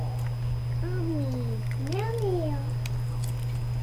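A person humming two drawn-out singsong "mmm" notes, the first sliding down in pitch and the second rising then falling, over a steady low hum.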